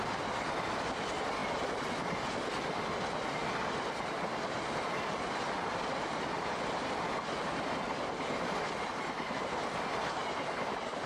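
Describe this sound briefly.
A long freight train of empty bogie tank wagons passing at speed: a steady din of wheels on the rails with clickety-clack from the wheel sets.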